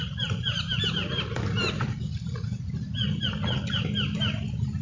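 A bird calling faintly in two quick runs of short, hooked notes, about eight a second and each run about a second long, over a steady low background noise.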